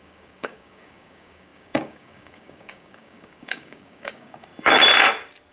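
John Guest Speedfit plastic push-in fittings and pipe being handled: a few light clicks and taps, then a louder scraping rattle lasting about half a second near the end.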